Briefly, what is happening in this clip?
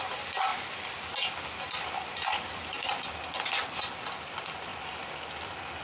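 Metal ladle stirring a stew of meat and vegetables in a large metal pot over a fire, clinking and scraping against the pot in sharp irregular knocks, over a faint steady sizzle.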